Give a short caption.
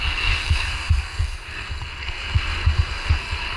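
Skis hissing as they slide over snow on a downhill run, with wind buffeting the action camera's microphone in irregular low thumps.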